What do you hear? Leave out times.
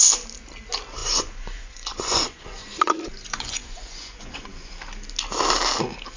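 Noodles from a bowl of chicken thukpa noodle soup being slurped and chewed.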